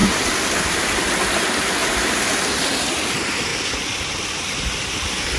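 Steady rushing of a waterfall's falling water, an even noise without any tone in it, with a few low bumps near the end.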